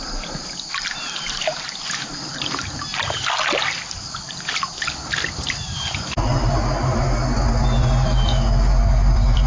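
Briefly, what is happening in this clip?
Creek water sloshing and trickling with scattered small splashes and clicks, under a steady chorus of insects.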